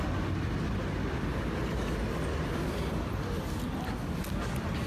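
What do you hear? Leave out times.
Outdoor street background: a steady rumble of traffic and wind noise with faint voices, broken by a few short clicks.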